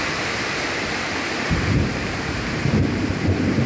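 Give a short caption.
Heavy rain pouring down steadily.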